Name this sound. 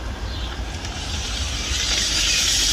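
bong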